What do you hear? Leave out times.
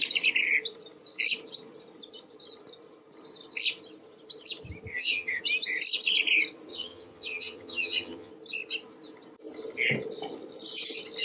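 Male woodchat shrike singing: a long, varied run of short, high chirping and warbling notes in quick phrases.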